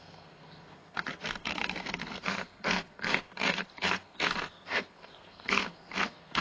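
A rapid series of short, sharp knocks or cracks starting about a second in, first bunched close together, then evenly spaced at about three a second.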